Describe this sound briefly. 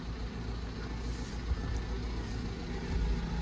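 Farm tractor's diesel engine running steadily, heard from inside the cab as the tractor moves slowly across the paddock.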